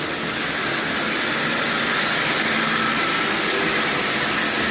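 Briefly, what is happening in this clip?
Märklin H0 model trains running on metal track.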